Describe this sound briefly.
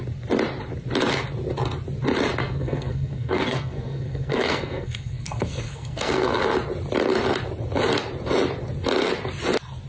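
Dry chunks of starch being bitten and chewed close to the microphone.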